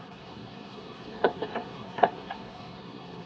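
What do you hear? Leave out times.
Scattered short knocks and clicks at uneven intervals over a faint steady hiss: a quick cluster of light ones.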